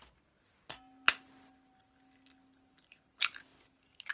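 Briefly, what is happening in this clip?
Eggs cracked against the rim of a stainless steel mixing bowl: scattered sharp knocks and shell crackles.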